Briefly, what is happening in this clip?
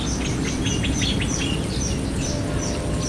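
Small birds chirping and trilling in many short repeated notes over a steady low background noise.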